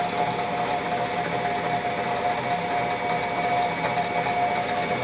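Metal bench lathe running while turning a taper, the tool fed by hand on the top slide, with a steady whine.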